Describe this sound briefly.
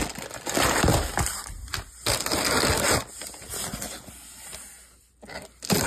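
Box cutter slicing the packing tape along the seam of a cardboard shipping box, with scraping and rustling of the cardboard as it is handled. Several sharp knocks stand out.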